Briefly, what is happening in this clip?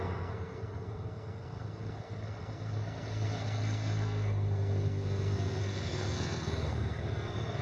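A procession of motorcycles and motor trikes riding past one after another, their engines running continuously and swelling as each machine comes close.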